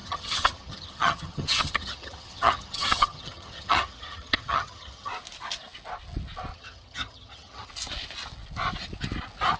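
Dogs giving short yips and barks, one or two a second, while being sprayed with water from a garden-hose nozzle.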